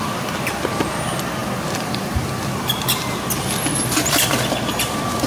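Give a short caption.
A few crackles of dry leaf litter and some thin, high, short squeaks over a faint steady background.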